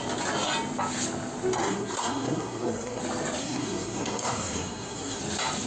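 A metal pot lid is lifted off with a clank. Then mango pieces bubble at the boil in the pot, and a wooden spoon knocks against the pot a few times as they are stirred.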